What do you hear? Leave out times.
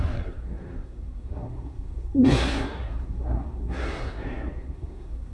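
A man breathing hard from exertion during dumbbell sit-ups.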